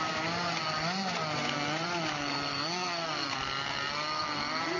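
Small combustion engines of radio-controlled model boats, an airboat and a jetski, running on the water with a buzzing, chainsaw-like note whose pitch keeps rising and falling unevenly.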